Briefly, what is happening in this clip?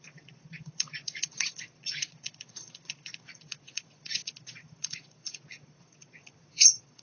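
Small caged parrots pecking and cracking seed, a scatter of light clicks, with a few short, sharp chirps standing out. A faint steady low hum runs underneath.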